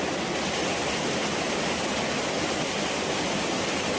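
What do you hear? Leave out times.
Shallow forest stream running over rocks and gravel: a steady, even rush of water.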